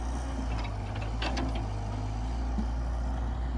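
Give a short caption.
Hyundai Robex 1300W wheeled excavator's diesel engine running under load while digging and loading soil. Its low note steps up and down as the arm and bucket work.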